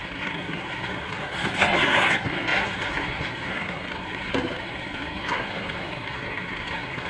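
Heavy machinery running: a steady diesel engine hum, with a loud rush of noise about one and a half seconds in and a few creaks and clanks of steel further on.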